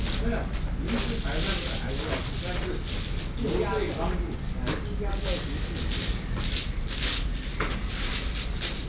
金城二路, East Dist., Hsinchu City - Mahjong
A group of people are playing mahjong, traffic sound, Binaural recordings, Sony PCM D100+ Soundman OKM II